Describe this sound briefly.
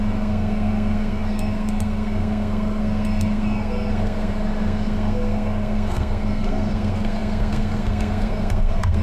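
Scattered light clicks of a computer mouse and keyboard over a steady low hum.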